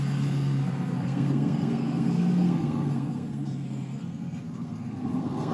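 A pickup truck's engine running steadily as the truck rolls slowly, heard through the open cab window. Near the end there is a brief rush of noise.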